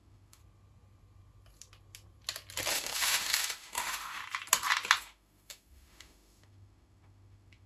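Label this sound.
plastic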